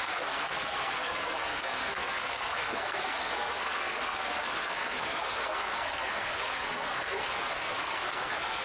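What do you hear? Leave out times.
Running water babbling steadily, with many small trickles and splashes.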